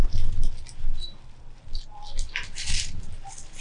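Rustling and crinkling of a plastic apron and a damp wash mitt as a foot is wiped, in short irregular scuffs, the loudest a low bump just after the start.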